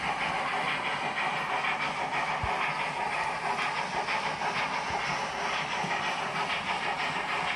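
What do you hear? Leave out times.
H0-scale model BR 44 steam locomotives running under sound, their decoders giving a steady steam chuffing and hiss, mixed with the rolling rattle of model freight wagons on the track.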